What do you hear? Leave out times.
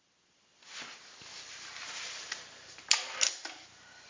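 A single shot from a Stoeger X20 break-barrel spring-piston air rifle, the unsuppressed version.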